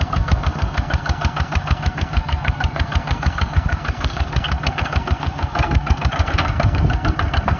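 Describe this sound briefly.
Kubota ZT 155 DI single-cylinder diesel engine on a walk-behind tractor running with an even, rapid beat under load as it pulls a disc plough through the soil.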